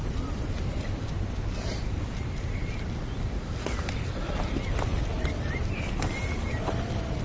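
Woodland ambience: a steady low rumble with faint, scattered bird calls. There is a single sharp click about four seconds in.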